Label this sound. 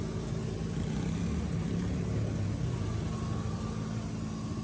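truck engine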